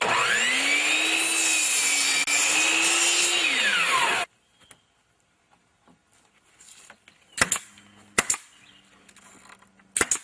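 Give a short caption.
Power tools working lumber.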